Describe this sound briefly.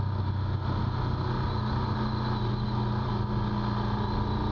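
Motorcycle engine running, heard close up from a camera mounted on the bike.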